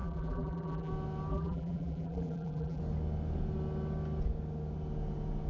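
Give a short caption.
Engine of a land-clearing machine running steadily while knocking down trees.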